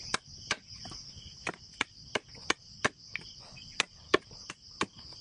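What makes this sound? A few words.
machete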